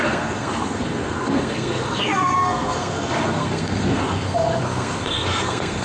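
Cat meowing: one long meow about one and a half seconds in that falls in pitch and then levels off, and a short, fainter meow nearly four and a half seconds in.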